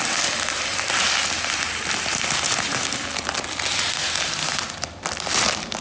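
Granulated sugar pouring from a plastic bag into a glass jar of mulberries: a steady hiss of falling grains with plastic bag crinkling and a few sharp clicks, quieter near the end.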